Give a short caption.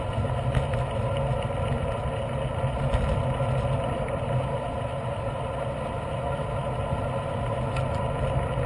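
Steady wind rumble and road noise on an action camera's microphone while riding a road bike.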